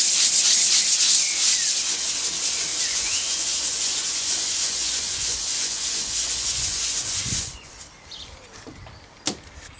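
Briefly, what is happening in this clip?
Sandpaper rubbed by hand in quick back-and-forth strokes over the laminated wooden hull of a Malecite canoe.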